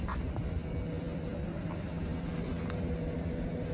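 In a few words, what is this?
vehicle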